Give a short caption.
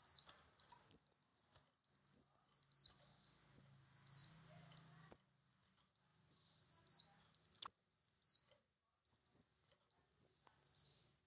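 Male kolibri wulung sunbird calling over and over.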